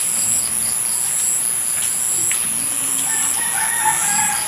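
A rooster crows once, about three seconds in, for roughly a second. Underneath runs a steady high-pitched drone with a short high chirp repeating about every half second.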